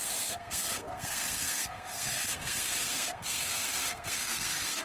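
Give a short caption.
Sandpaper pressed against a dry bamboo cup spinning on a wood lathe: a steady rubbing hiss over the running lathe, with frequent short breaks.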